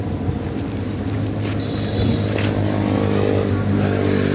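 An engine running steadily with a low hum, getting louder near the end, with a short high squeak about two seconds in.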